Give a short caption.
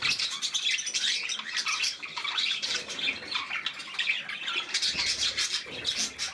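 Aviary birds, budgerigars and zebra finches, chattering with many short overlapping calls and chirps that never let up.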